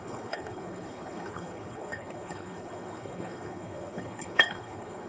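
A metal spoon stirring dry cake ingredients (flour, sugar and cocoa powder) in a glass bowl: soft scraping with a few light clinks of the spoon against the glass, and one sharper clink near the end.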